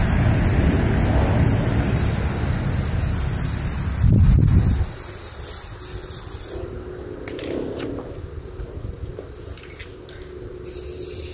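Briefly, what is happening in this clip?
Aerosol can of Rust-Oleum spray paint hissing as it sprays coats of paint onto the skis.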